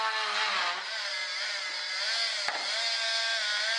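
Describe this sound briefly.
Small handheld electric cutting tool running at speed while cutting through a fiberglass sheet. Its high motor whine drops in pitch and recovers several times as the blade bogs in the cut.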